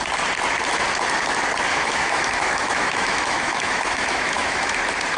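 Congregation applauding, many people clapping at once.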